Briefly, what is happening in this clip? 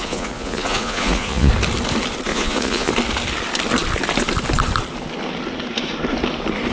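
Trek Roscoe 8 plus-tyre mountain bike ridden down dirt singletrack: tyres rolling over packed dirt, with rattles and knocks from the bike over bumps and wind rumble on the chest-mounted action camera's microphone.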